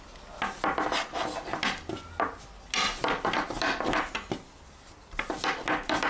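A long, thin wooden rolling pin rolling and knocking over a floured countertop as a ball of pastry dough is rolled out, in a quick run of short strokes with rubbing between. It stops suddenly just before the end.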